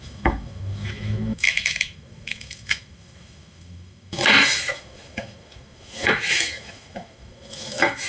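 Scattered knocks and clicks of food preparation in a kitchen, the loudest a sharp knock about four and a half seconds in.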